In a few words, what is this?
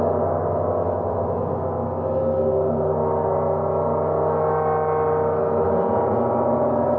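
gong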